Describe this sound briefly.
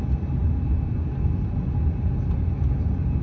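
Steady low rumble of an Airbus A330-300 airliner heard from inside the cabin during the final approach and touchdown.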